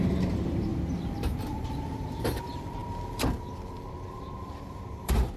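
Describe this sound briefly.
A motor vehicle running, its engine pitch slowly rising and falling several times over a low rumble.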